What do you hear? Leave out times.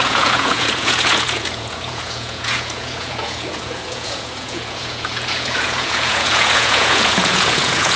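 Water splashing and pouring off a dip net as shiners are scooped out of a holding tank, coming in several bursts. A steady low hum runs underneath.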